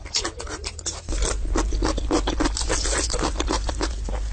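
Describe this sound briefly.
Close-miked eating sounds: chewing, with the wet, sticky handling of sauce-glazed braised meat in plastic-gloved hands, heard as a dense run of small clicks and smacks.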